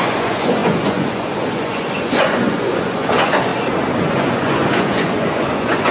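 Factory hall noise from a car body assembly line: a steady mechanical din with several short knocks and clanks, the sharpest about two seconds in.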